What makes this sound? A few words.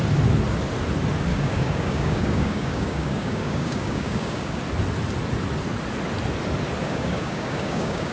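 rain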